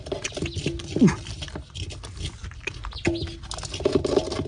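Hands squelching and slapping in wet mud, with a steady run of small wet crackles and clicks as stranded fish are felt for and picked out. Over this come a few short cries, one falling sharply in pitch about a second in.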